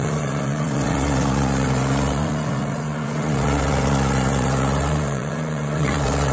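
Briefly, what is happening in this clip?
Intimidator stump grinder's engine running hard while its cutter wheel is swept back and forth through a tree stump, grinding the wood.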